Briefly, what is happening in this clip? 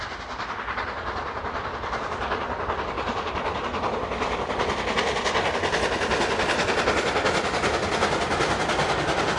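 GWR Castle-class 4-6-0 steam locomotive No. 7029 Clun Castle working hard with a passenger train.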